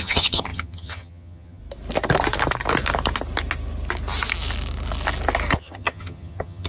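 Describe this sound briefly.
A car tyre slowly rolling over and crushing a run of objects on asphalt, heard as several separate spells of crackling and crunching with quieter gaps between them.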